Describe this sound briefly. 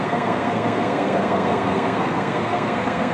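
Rear-mounted Detroit Diesel Series 60 EGR inline-six of an MCI D4500 coach, idling steadily.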